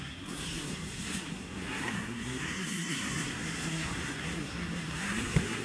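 Motocross dirt bike engines running on the track, their pitch rising and falling as the riders work the throttle, with one sharp knock near the end.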